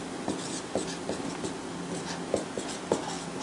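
Whiteboard marker writing capital letters on a whiteboard: a faint run of short strokes and taps of the tip.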